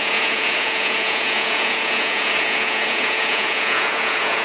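Electric drill boring a hole overhead while a shop vacuum, its hose held at the bit to catch the dust, runs alongside; the two make one steady, continuous mechanical noise.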